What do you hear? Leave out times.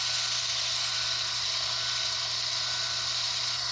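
Drill press running, spinning a small metal cup-shaped part on a screw mandrel while abrasive paper is pressed against it. A steady motor hum lies under a high sanding hiss that shifts several times.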